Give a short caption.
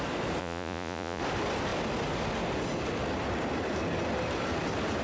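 Autorack freight cars rolling past on the rails: a steady rush of wheel noise.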